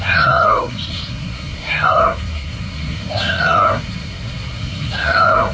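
Tabby kitten meowing four times, about every second and a half, each meow falling in pitch.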